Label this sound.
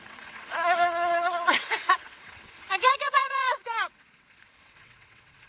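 woman's voice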